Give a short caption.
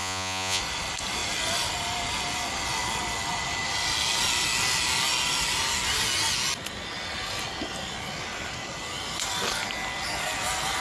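Traxxas TRX4M mini RC crawler driving through water and mud: the whine of its small electric motor and gearbox wavers up and down with the throttle over a low wet churning of tyres in muck.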